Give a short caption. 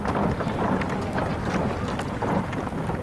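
Many footsteps of a column of people walking on a dirt road, mixed with the hooves of a horse pulling a wooden cart, in an irregular patter of steps.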